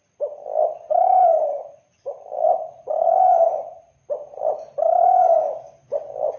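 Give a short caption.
Kelantan-type spotted dove (tekukur) cooing.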